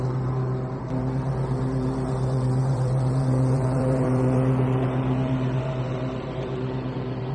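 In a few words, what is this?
riding mower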